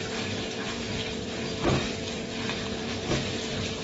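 Chopped garlic sizzling gently in a little hot oil in a nonstick wok, being fried until fragrant, stirred with a silicone spatula. It gives a couple of soft knocks on the pan, about two seconds in and again a little past three seconds.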